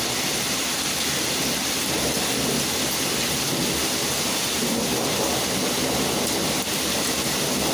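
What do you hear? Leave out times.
Steady hiss of heavy rain falling.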